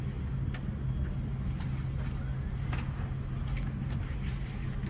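Steady low hum of an airliner cabin, with a few short light clicks scattered through it.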